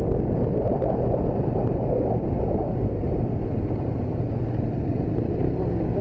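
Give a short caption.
Motorcycle engine running steadily while riding, mixed with wind noise on the microphone.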